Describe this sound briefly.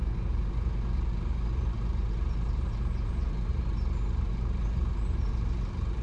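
Scania N230UB OmniCity bus's five-cylinder diesel engine idling with a steady low throb.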